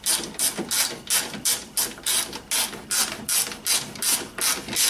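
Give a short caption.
Hand ratchet being worked back and forth to tighten a bolt.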